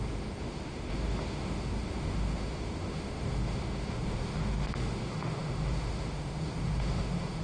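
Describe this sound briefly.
Crickets chirping faintly in a steady, evenly pulsing high trill over a low rumble. A few light clicks come through.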